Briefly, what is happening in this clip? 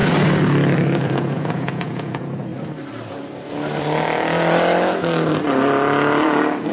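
Rally cars driven flat out past on a tarmac stage, engines revving hard, the pitch climbing and dropping as they shift gears.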